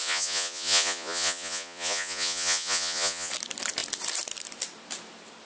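Foil sachet of Panini FIFA 365 trading cards crinkling as hands handle and open it; the crackling stops about five seconds in.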